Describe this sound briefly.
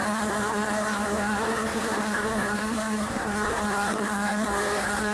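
EHang Ghostdrone 2 quadcopter's electric motors and propellers running steadily as it lifts off and climbs: a loud, even buzzing hum, heard from the drone's own onboard camera, with small shifts in pitch.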